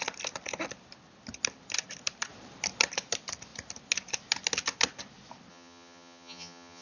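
Computer keyboard being typed on, a run of quick keystrokes entering a login name and password, stopping about five seconds in; a couple of lighter single clicks follow near the end.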